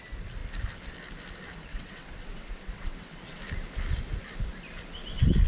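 Small birds chirping and calling, with short repeated chirps, over an uneven low rumble that grows loud near the end.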